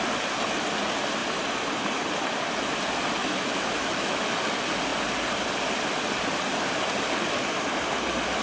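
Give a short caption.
Mountain stream water pouring in a small cascade over boulders into a pool: a steady rushing splash of water with no break.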